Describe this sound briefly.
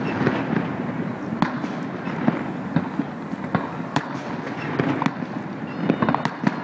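Aerial fireworks shells bursting.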